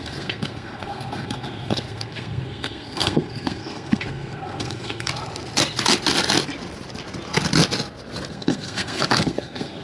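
A cardboard shipping box and its brown paper wrapping being torn open by hand. There are several short ripping sounds, a burst about six seconds in and another near the end, with rustling and handling of the packaging between.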